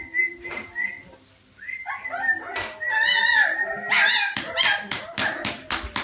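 Old English Sheepdog puppies whining and yipping in short, high, squeaky calls. Through the second half, a quick run of sharp taps comes in, about four or five a second.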